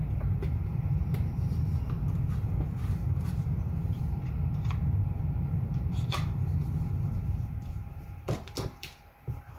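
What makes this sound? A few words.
gold pan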